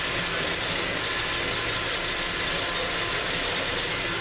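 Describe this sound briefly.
Valtra 6800 TwinTrac tractor's diesel engine running steadily while a 3-metre pasture topper cuts grass, heard from the cab. A constant engine hum with a few steady whining tones over a dense hiss, unchanging throughout.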